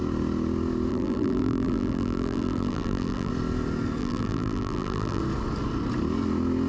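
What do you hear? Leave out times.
Enduro motorcycle engine running under load, its pitch dipping and rising again several times as the throttle is eased and opened.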